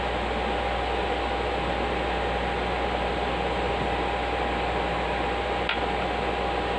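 Steady whir of electric fans on a repair bench, with a constant high whine and a low hum underneath; a light click about five and a half seconds in.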